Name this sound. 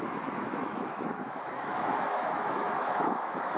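road traffic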